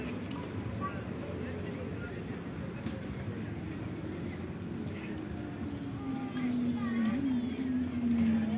Soundscapes > Urban
Calisthenics park ambience in Almassora
Background sounds from a playground in Almazora Castellón, where we can hear the sounds of children playing and cars passing on the roads. Recorded on October 17, 2025.